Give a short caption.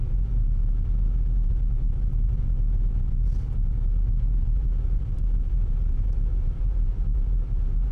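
Steady low drone of a car driving on a snow-covered road, heard from inside the cabin: engine and tyre noise with no change in speed.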